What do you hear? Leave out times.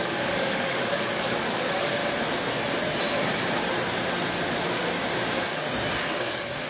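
Mori Seiki NTX2000 mill-turn machine milling spiral grooves into a 4140 steel mandrel: a steady spindle whine and cutting noise over a continuous hiss.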